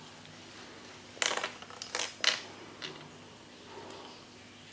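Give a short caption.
Small metal fishing tackle handled up close.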